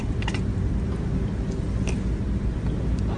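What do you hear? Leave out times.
Tabby cat making short chirping calls with clicks.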